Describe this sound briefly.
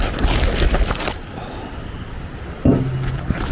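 Nylon backpack rustling and scraping as it is set down and handled, in several irregular bursts.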